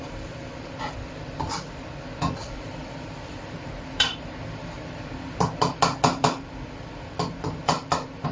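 Spatula clinking and scraping against a wok while stir-frying: scattered knocks, then a quick run of about six strikes a little past halfway and a few more soon after.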